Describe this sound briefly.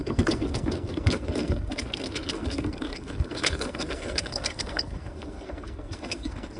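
Mobility scooter's electric drive motor whining steadily as the scooter rolls over grass, with many small clicks and rattles from the body.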